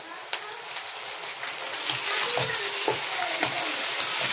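Chopped tomatoes frying with onions and spices in hot oil in a non-stick wok. The sizzle grows louder about two seconds in, and a spatula scrapes and clicks against the pan as the tomatoes are stirred in.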